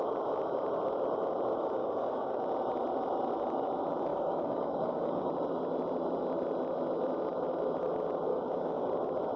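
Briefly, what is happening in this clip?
Loud, steady, muffled noise with no clear beat or tone, its higher sounds cut away.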